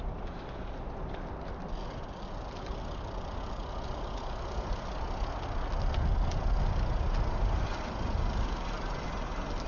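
Wind rushing on a GoPro's microphone with the rolling noise of a gravel bike being ridden, a steady rumble that grows louder about five and a half seconds in.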